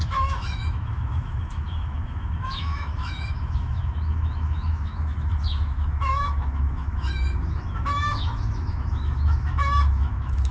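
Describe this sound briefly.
Backyard chickens clucking.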